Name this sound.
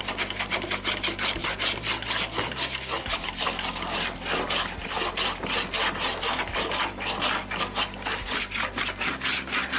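hand plane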